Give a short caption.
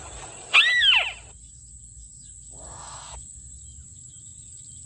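A crake calling.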